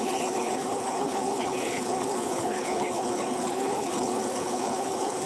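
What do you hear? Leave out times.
Razor electric go-kart motor whining steadily, its pitch wavering slightly as the kart rolls over rough dirt and grass.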